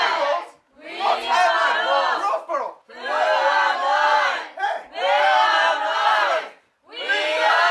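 A group of voices chanting a short phrase together in unison, over and over: about five phrases of roughly two seconds each, with brief pauses between them.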